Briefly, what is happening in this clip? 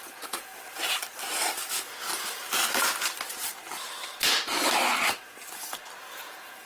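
A cardboard shipping box being opened with a box cutter: the tape is slit and the cardboard handled, with scattered scrapes and clicks.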